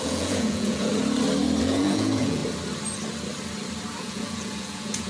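A motor vehicle's engine that swells to a peak about one to two seconds in and then fades into a steady low hum. A single sharp click comes near the end.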